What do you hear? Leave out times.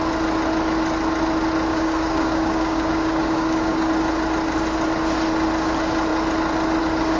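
Steady hum of an idling engine.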